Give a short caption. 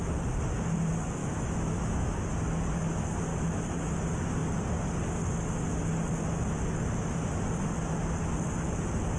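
Single-engine propeller airplane in steady cruise, heard as a loud rush of airflow buffeting an outside-mounted camera, with a steady low drone from the engine and four-bladed propeller underneath.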